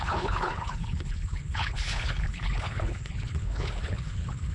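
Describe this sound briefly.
Shallow muddy water sloshing and splashing as someone wades and gropes in it by hand, with several louder splashes, over a steady low rumble.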